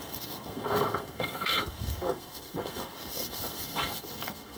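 Whisk clinking and scraping in a glass mixing bowl, stirring cornstarch into egg yolks, with one sharp clink about one and a half seconds in and light ticking strokes after it.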